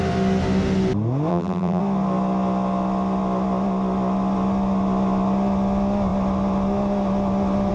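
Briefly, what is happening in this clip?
Can-Am Maverick X3 Turbo's turbocharged three-cylinder engine at full throttle in an uphill drag race on sand.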